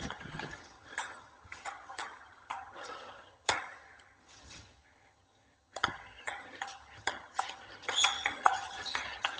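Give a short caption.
Table tennis ball clicking off bats and the table in quick rallies.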